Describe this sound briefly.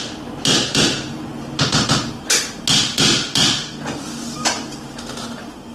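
Claw hammer tapping steel nails through an MDF picture rail into a solid stone wall.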